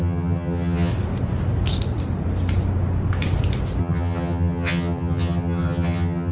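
A low steady hum with irregular sharp clicks and crackles scattered through it, about a dozen or more, coming closer together in the middle.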